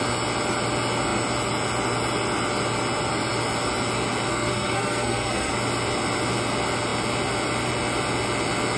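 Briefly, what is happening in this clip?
Refrigeration vacuum pump running steadily with a low hum, pulling a deep vacuum on a refrigerator's sealed system in the mid-400 micron range.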